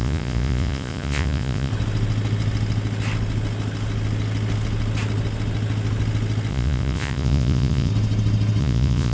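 A 4WD's engine idling steadily, its hum getting louder from about seven and a half seconds in. Faint short scrapes come about every two seconds as plastic recovery boards are worked into soft sand in front of the bogged front tyre.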